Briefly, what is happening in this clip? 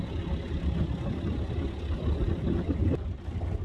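1991 Mercury 25 hp two-stroke outboard motor running steadily, driving the boat along.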